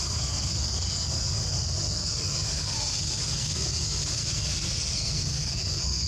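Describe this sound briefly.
A steady high-pitched insect drone over a constant low rumble, with faint brief chirps here and there.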